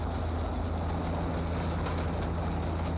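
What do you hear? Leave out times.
Corn shredder running under power from a horse-powered sweep: a steady, loud, low mechanical drone.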